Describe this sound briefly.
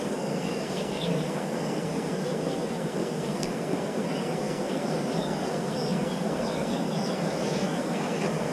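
Steady rush of flowing river water, with faint scattered bird chirps over it.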